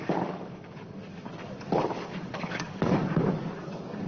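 Tennis ball being struck by rackets and bouncing on a clay court during a rally: about five sharp pocks, two close together near the start, one about two seconds in and a loud pair about three seconds in, over a faint steady crowd background.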